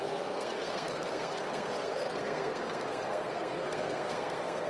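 Steady, even rushing background noise with no distinct events, holding at one level throughout.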